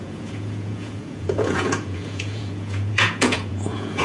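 A few light clicks and knocks of objects being handled on a kitchen counter, the sharpest a little after three seconds in, over a low steady hum.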